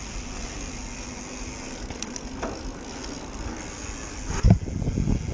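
Propain Tyee enduro mountain bike rolling fast down an asphalt road: steady tyre and wind noise, with a faint hum from the knobby tyres on the tarmac early on. From about four and a half seconds in, loud uneven low rumbling as wind buffets the microphone.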